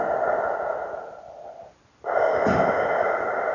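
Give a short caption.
A yoga practitioner's slow, audible breathing while holding a seated forward bend.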